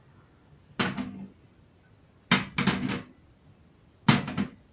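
Porcelain coffee cups being set down one after another on metal saucers on a tray, a sharp clink each time. About six clinks come in small groups: one, then three close together, then two.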